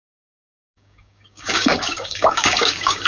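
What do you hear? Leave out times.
A large hooked carp thrashing in a small basin of water.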